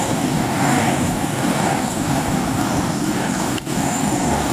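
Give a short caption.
Handheld gas torch burning with a steady blue flame as it singes the skin of a plucked turkey.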